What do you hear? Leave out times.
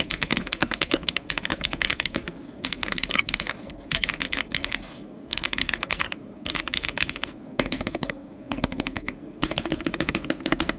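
Fast typing on a 3D-printed mechanical keyboard whose case is filled with rice as a dampener, set on a desk mat.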